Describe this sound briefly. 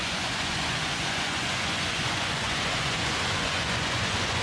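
Steady rushing of running water, growing a little louder.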